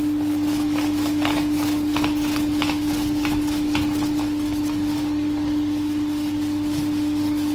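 Primer being rolled on with a short-fibre paint roller: soft strokes roughly every half-second, stopping about halfway through. A steady hum runs underneath and is the loudest thing.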